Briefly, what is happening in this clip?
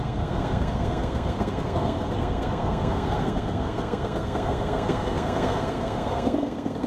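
Dirt bike engine running under load on a trail ride, the revs rising and falling as the rider works the throttle, with a few quick wavering changes in pitch.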